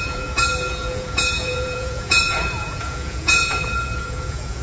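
A metal bell struck about five times, unevenly, roughly once a second, each strike ringing on in a clear high tone. Under it runs the low rumble of a steam locomotive moving slowly past.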